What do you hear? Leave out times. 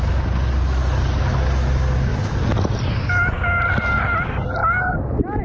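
A small boat running at speed through spray: engine rumble, rushing water and wind on the microphone.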